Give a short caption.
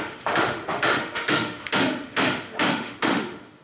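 Steady hammering.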